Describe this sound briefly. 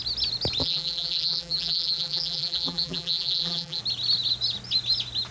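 Day-old White Australorp chicks peeping: a fast, overlapping stream of short, high, falling peeps from several chicks at once.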